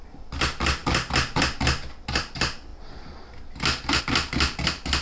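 Kitchen knife chopping an onion, the blade striking a hard surface in a fast, even run of about six strokes a second, with a brief pause about two and a half seconds in.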